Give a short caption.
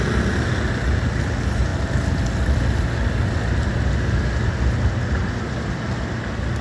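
City street traffic on wet pavement: a steady low rumble of cars idling and passing.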